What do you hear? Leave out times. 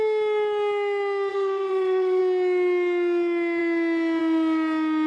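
Motor-driven alarm siren sounding one steady, loud tone.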